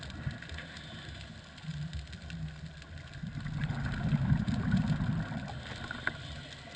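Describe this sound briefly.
Scuba regulator exhaust bubbles heard underwater.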